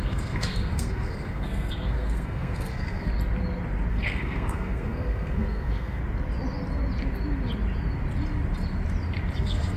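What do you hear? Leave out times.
Outdoor ambience: a steady low rumble with small birds chirping briefly and irregularly.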